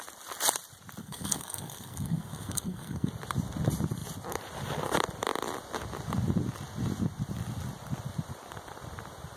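A cat digging at the base of a rotten stump, its paws scraping and scratching through soil and forest litter in irregular spells, with twigs crackling and snapping.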